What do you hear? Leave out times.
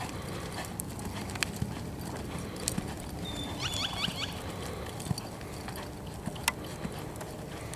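American Quarter Horse mare's hooves striking soft arena dirt as she lopes under saddle, a run of muffled hoof falls. A few short high squeaks are heard along the way.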